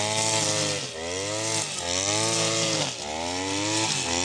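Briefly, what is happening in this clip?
Petrol brush cutter (motorised scythe) engine running hard while mowing grass.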